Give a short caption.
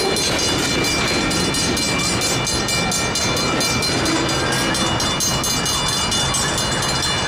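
Freight cars (tank cars and covered hoppers) rolling through a grade crossing, wheels clattering over the rails, while the crossing's Safetran hybrid bells ring steadily.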